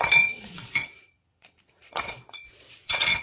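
Steel adjustable dumbbells being handled, their handles and weight plates knocking together: about four metallic clanks, several with a short ring.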